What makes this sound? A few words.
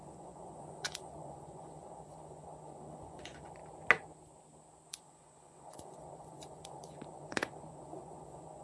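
makeup bottle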